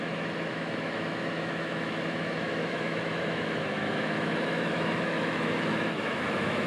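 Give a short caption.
John Deere 9470R tractor's 13.5-liter six-cylinder diesel engine running steadily under load while pulling a vertical tillage implement through the field.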